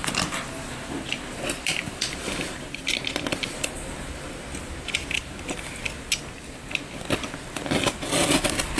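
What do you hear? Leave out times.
Cardboard parcel being handled and its packing tape cut with a box cutter.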